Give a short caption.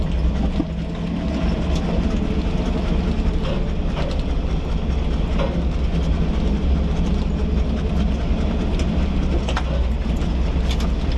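A 4x4's engine and drivetrain running steadily as the truck crawls over a rocky trail, heard from inside the cab: a steady low rumble with scattered clicks and knocks from rocks under the tyres and body rattles.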